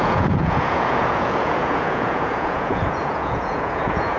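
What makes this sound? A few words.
ambient noise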